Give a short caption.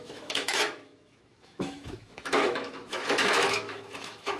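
Handling noise from a desktop PC's front USB and audio port panel and its cable being worked out of the steel case: a run of clicks.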